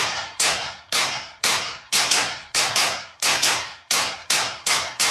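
CZ 805 Bren S1, a piston-operated semi-automatic 5.56 NATO carbine, firing a steady string of about a dozen shots, roughly two a second, each ringing off briefly before the next.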